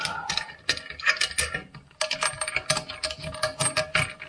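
Ratchet wrench clicking rapidly and irregularly as it works the nut off a toilet's tank-to-bowl bolt, with a short pause about halfway through.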